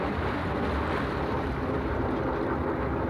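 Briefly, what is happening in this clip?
Small sea waves washing against shoreline rocks, with wind buffeting the microphone.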